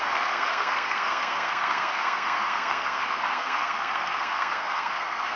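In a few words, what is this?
applause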